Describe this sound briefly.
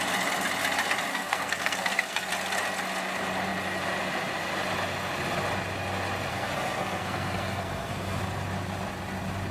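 Rice combine harvester running steadily, its diesel engine droning under the wide mechanical noise of the machine.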